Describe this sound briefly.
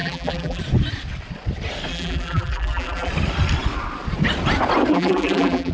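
Wind buffeting the microphone over the whir of a Traxxas X-Maxx 8S, a brushless electric RC monster truck, driving through snow.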